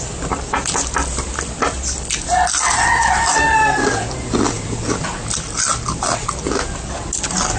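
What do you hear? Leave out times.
Crisp crunching bites and chewing of fried pork strips close to the microphone.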